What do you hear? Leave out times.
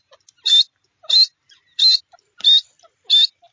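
Grey francolin calling.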